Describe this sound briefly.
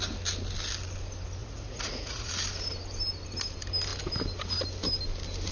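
Footsteps in rubber boots on loose, freshly dug soil: irregular crunches and scuffs over a low steady hum.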